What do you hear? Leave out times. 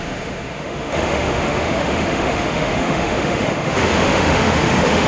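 Steady rush of a mountain stream tumbling over rocks into a pool, with a small cascade.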